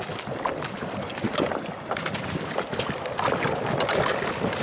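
Feet in rubber galoshes splashing step by step through a shallow river ford, with a sled dragged through the water, over the noise of the flowing stream. The splashes come irregularly and grow louder as the wader comes close.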